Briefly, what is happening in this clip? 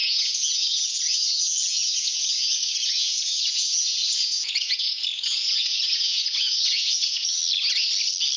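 Recorded swiftlet calls: a dense, unbroken chorus of high, rapid chirping twitters, the kind of lure sound played from swiftlet houses to attract nesting birds.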